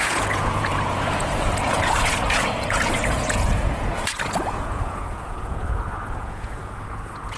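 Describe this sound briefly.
Shallow muddy pond water sloshing and splashing as a long-handled woven basket scoop is swept through it and lifted.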